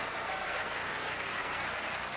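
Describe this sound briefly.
Concert audience applauding steadily, with a few short calls from the crowd heard above the clapping.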